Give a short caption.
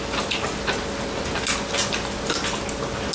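Chopsticks and spoons clicking against bowls and side-dish plates during a meal.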